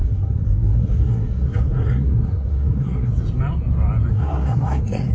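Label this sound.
vehicle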